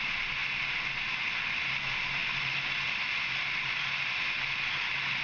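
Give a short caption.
Wind and road noise rushing over a hood-mounted camera on a Porsche Carrera S at track speed, with a steady low engine drone underneath.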